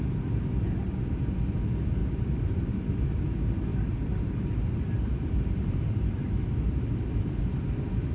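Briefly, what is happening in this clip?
Boeing 737 airliner heard from inside the cabin: a steady, even low rumble of engines and airflow that neither rises nor falls.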